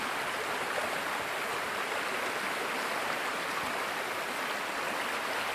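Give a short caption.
Shallow, fast creek water rushing over rocks and riffles: a steady, even rush with no breaks.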